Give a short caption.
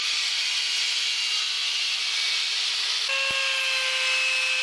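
Angle grinder with a cutting disc cutting through a metal plate: a steady motor whine over a loud, dense grinding hiss.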